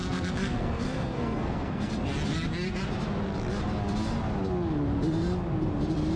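Yamaha Banshee's two-stroke twin engine running while the quad is ridden, its pitch rising and falling as the throttle is worked.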